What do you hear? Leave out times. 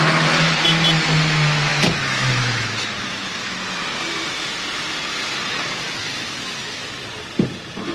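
A Mercedes-Benz W123 estate car drives up and slows.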